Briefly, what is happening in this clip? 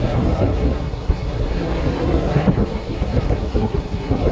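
Running air-conditioning condenser: a steady low compressor and fan hum.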